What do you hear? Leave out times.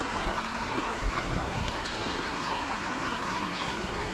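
River current rushing steadily around a wading angler, an even noise of flowing water.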